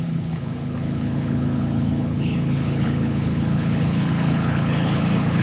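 A steady low mechanical hum made of several held tones.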